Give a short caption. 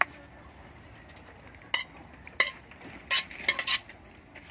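Rice-and-tomato stuffing being mixed by hand in a plastic bowl, with a handful of short sharp clinks and knocks as a metal pot is tipped against the bowl to pour in the fried tomato sauce.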